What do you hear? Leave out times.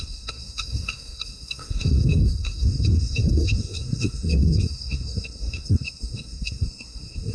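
Insects chirping in a fast, steady pulse throughout, over irregular low thuds and rustling from a caught snakehead fish being handled on a grassy bank.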